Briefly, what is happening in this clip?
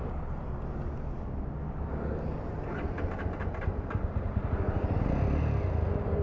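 Motorcycle engine pulling away from a stop and accelerating.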